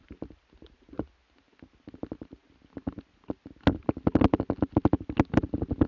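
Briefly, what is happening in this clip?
Spruce branches rustling and scraping against a rifle-mounted camera as it is carried through dense forest, in three long spells of close, rapid rustling with short quiet gaps.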